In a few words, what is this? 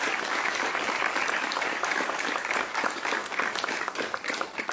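applause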